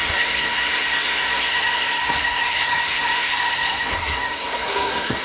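Cooling fans of a Cisco Catalyst C9200L switch running steadily after power-up: an even rushing noise with a thin high whine. Near the end the whine drops out and the noise eases a little, with a faint knock.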